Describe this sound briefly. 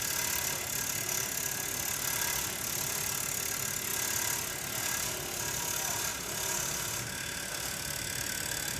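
Steady machinery drone of a shoe-making workshop: a constant mechanical hum with a layer of hiss and no single event standing out.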